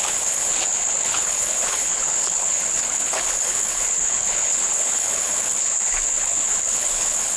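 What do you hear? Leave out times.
Creek water rushing steadily over a rocky riffle.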